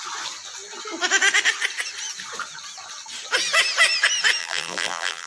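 A woman laughing in two bursts of rapid, high-pitched laughter, the second louder, with water splashing around her.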